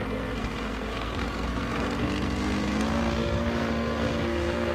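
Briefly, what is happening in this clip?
Engine and propeller of a 1:5 scale SAI KZ II radio-controlled model aeroplane, droning steadily in flight.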